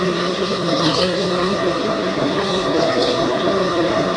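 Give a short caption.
Steady electrical hum, with a few short, high, falling bird chirps scattered through it.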